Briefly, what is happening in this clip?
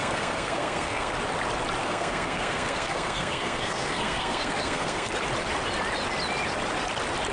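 Fast-flowing mountain stream water rushing steadily, with faint short bird chirps at times.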